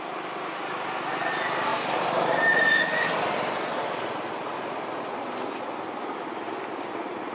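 A vehicle passing at a distance: a steady rumble that swells to a peak about two and a half seconds in, with a brief high squeal at the loudest point, then fades back.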